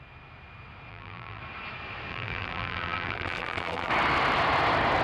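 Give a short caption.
Boeing 747-400's four jet engines at takeoff power as the jet accelerates down the runway and climbs away.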